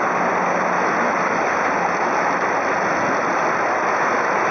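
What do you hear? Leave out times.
The Elbe in flood, its high water flowing fast past the bridge in a steady, even rushing, with a faint low hum underneath.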